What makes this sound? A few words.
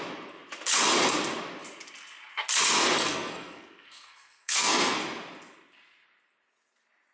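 machine gun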